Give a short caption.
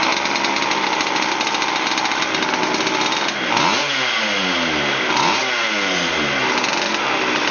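A classic two-stroke scooter engine revved hard during a stationary burnout, its rear tyre spinning on the concrete.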